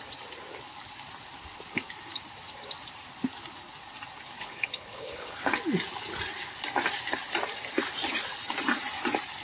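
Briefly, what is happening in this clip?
Chopped onions sizzling in hot oil in a small camping pot on a butane canister stove. There is a loud hiss as they drop in, which dies down to a soft crackle.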